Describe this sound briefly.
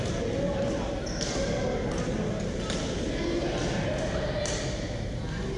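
Badminton rackets striking shuttlecocks, heard as many irregular sharp pops from several courts, with thudding footsteps. Under it runs the constant chatter of many players, echoing in a large gym.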